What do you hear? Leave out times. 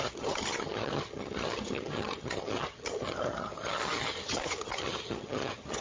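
Close-up biting and chewing of frosty, granular ice blocks.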